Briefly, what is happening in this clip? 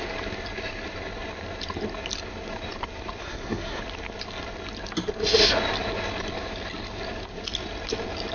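Close-miked eating of saucy instant noodles: wet chewing and mouth sounds, with spoon and fork clinking and scraping on the plate. A few louder sharp sounds stand out now and then.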